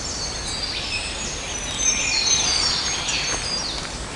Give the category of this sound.
Soundscapes > Nature